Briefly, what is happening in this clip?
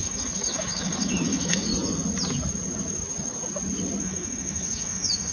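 An insect trills in one continuous, steady, high-pitched tone, cricket-like, with faint short bird chirps scattered through it.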